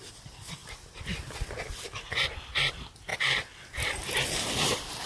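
Japanese Spitz dogs making short, breathy, noisy sounds. The three loudest come close together about two to three seconds in.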